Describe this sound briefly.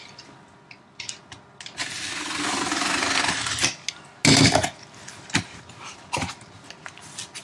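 A sealed cardboard shipping case being handled and opened: scattered taps and scrapes of cardboard.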